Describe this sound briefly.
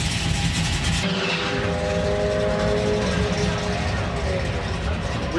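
A 1970 Chevelle's 496 cubic-inch big-block Chevy V8, with flat-tappet cam and full exhaust, running loud, its revs rising and falling as it drives.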